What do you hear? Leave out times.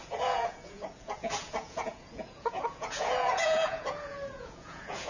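Chickens clucking in short, repeated calls.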